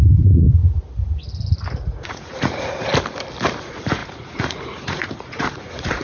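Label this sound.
footsteps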